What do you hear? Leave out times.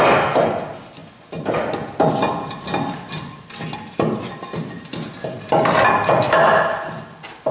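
Exhaust manifold being wiggled out of a Hemi V8's engine bay, knocking and scraping against the surrounding metal in irregular clanks and rattles.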